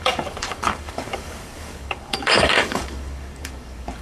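Metal valve shields and valves being handled on an amp chassis: a sharp click about a quarter second in, a few lighter clicks, then a louder cluster of metallic clinks with a brief ring about two and a half seconds in.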